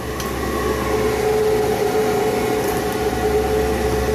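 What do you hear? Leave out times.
Homemade 5-gallon bucket swamp cooler running: its 120 mm computer fan and small water pump give a steady pitched hum.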